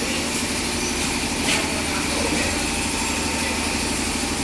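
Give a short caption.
A machine running steadily, a hum with a fast, even pulse, with a faint click or two.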